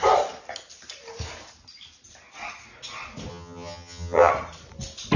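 Pit bull-type dog giving short barks, the loudest about half a second in and near the end, with quieter sounds between.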